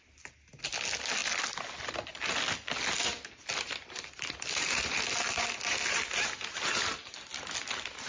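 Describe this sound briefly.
Clear plastic bag being handled and crinkled.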